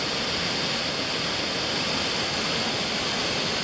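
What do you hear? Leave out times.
Waterfall: a steady, loud rush of water falling onto rock.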